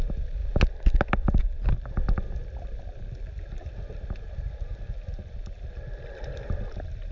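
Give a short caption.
Underwater sound picked up by a camera.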